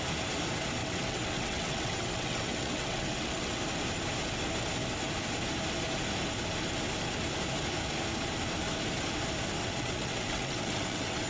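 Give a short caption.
Let L-410 Turbolet's two turboprop engines running steadily on the ground: an unbroken propeller drone with a high turbine whine.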